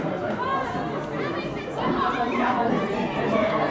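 Overlapping chatter of several spectators talking at once close to the microphone, with no single voice standing out clearly.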